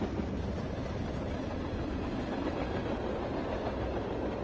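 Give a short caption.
Freight cars of a passing freight train (covered hoppers, tank cars, boxcars and gondolas) rolling by on the rails.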